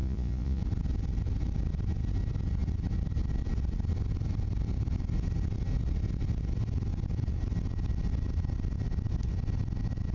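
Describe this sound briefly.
Cabin noise aboard a Boeing 737-800 taxiing: a loud, steady low rumble from its CFM56 turbofan engines at low thrust and the rolling gear, with a faint steady whine over it.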